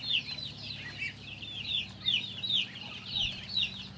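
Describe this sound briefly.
A flock of chicks and ducklings peeping without pause in many quick, high chirps.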